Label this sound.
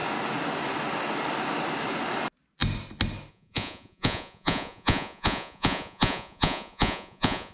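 hammer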